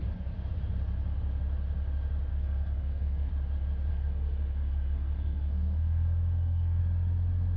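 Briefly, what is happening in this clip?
Narrow-gauge diesel locomotive running with a steady low rumble.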